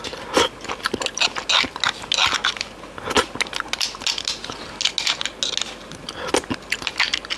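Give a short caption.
Close-miked eating of beef bone marrow: a small metal spoon scraping marrow out of a split roasted bone, with chewing and mouth smacks, heard as a steady run of short clicks and smacks.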